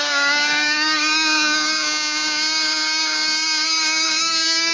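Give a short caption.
Cox model airplane glow engine running flat out at one fixed speed, a loud high-pitched buzzing whine; a dead throttle servo leaves it stuck at that single speed.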